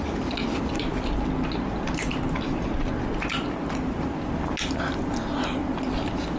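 A person chewing a mouthful of butter chicken close to the microphone: soft, wet chewing with scattered lip smacks and mouth clicks, the sharpest a little after three and about four and a half seconds in.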